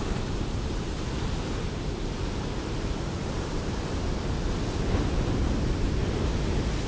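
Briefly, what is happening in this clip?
Ocean surf washing onto a beach.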